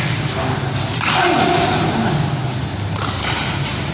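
Badminton rally: sharp hits of rackets on the shuttlecock, about a second in and again near the end, over a low steady hum in a large hall.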